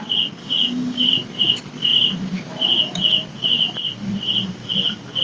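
A cricket chirping steadily and faintly, short high-pitched chirps repeating about two to three times a second.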